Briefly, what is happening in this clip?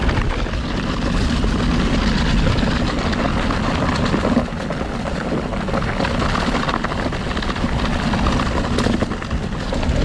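Mountain bike riding over a rough dirt trail: wind buffeting the microphone and tyres rattling and rumbling over the ground, steady and loud throughout.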